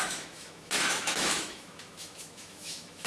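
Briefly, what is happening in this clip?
Boxing gloves hitting a hanging heavy punching bag in fast combinations: clusters of two to four sharp thuds, with short pauses between them.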